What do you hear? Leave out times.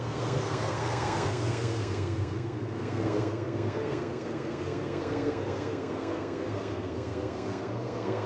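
Several dirt late model race cars' V8 engines running laps around a dirt oval, the engine note rising and falling as the cars pass and go through the turns.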